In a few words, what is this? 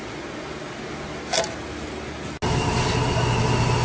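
machine hum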